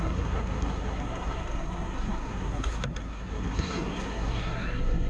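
A motor vehicle running with a low, steady rumble, with a sharp click about three seconds in.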